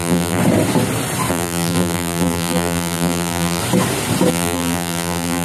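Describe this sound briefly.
Blended shallot and garlic paste sizzling in oil in a nonstick wok as it is sautéed until fragrant, with a spatula scraping and tapping against the pan at irregular moments as it is stirred.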